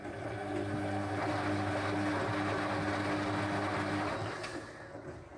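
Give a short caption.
Hotpoint WF250 front-loading washing machine tumbling its wet load in the rinse, with the motor humming and water sloshing in the drum.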